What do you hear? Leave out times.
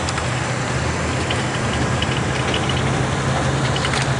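Steady road and engine hum inside a moving car's cabin: a low drone under tyre noise.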